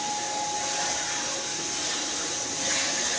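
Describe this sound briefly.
Palm oil screw presses running: a steady, loud machine noise over a constant hiss.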